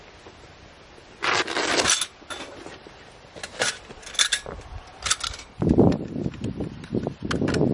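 Metal grill parts clinking and rattling as they are handled and unpacked: a loud metallic rattle about one and a half seconds in, a few sharp clinks, then duller knocks and rustling.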